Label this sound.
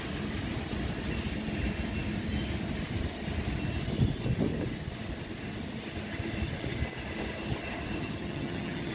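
train horn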